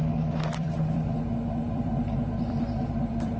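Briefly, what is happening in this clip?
A truck engine idling steadily, a low constant drone.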